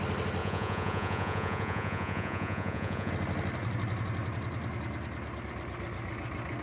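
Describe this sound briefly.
Old tractor's engine running steadily.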